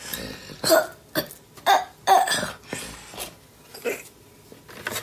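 Several short, separate vocal sounds from a person, spaced about half a second apart, with quiet gaps between them.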